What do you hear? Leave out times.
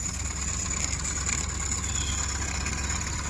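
Wet spring outdoor ambience.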